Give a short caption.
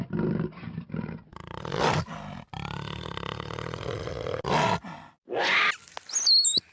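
A run of different animal sounds.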